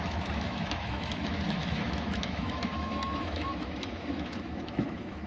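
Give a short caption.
00 gauge model train running along the track: a steady whirr with scattered light clicks from the wheels on the rails.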